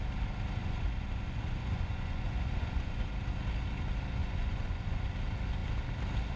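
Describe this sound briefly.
Yamaha V-Star 1100's air-cooled V-twin engine running steadily at cruising speed, heard from the rider's seat along with wind noise on the microphone.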